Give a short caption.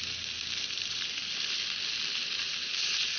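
Fish fillets frying in oil in a skillet, a steady sizzle with a few light clicks scattered through it.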